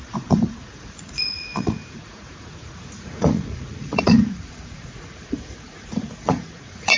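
Chunks of quince dropped one at a time into glass bottles and jars: a string of irregular clinks and dull knocks against the glass, with one bottle ringing briefly about one and a half seconds in.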